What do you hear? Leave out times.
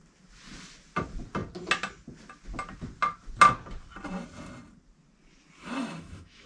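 Clicks and knocks of metal parts being handled as a suspension fork's steerer tube is fed up through a bicycle's head tube and headset bearing. The knocks come in an irregular string.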